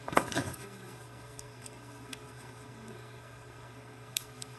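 Nail clippers snipping a tag end of a blood knot in monofilament leader: one sharp click just before four and a half seconds in. A brief louder handling noise comes about half a second in, over a low steady hum.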